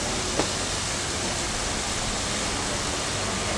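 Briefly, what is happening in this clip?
Steady rushing hiss of a fire hydrant jetting water high into the air and splashing down.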